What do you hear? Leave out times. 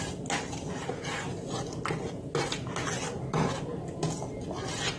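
Metal spoon stirring soup in a stainless steel pot, with light scrapes and clinks against the pot's sides.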